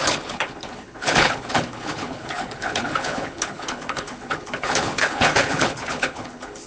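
STIGA table hockey game in play: irregular clicks and clacks of the players' control rods being pushed, pulled and spun, and the puck knocking against the plastic figures and boards, in small clusters.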